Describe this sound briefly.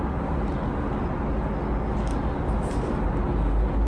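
Steady low background rumble, with a few faint light ticks above it.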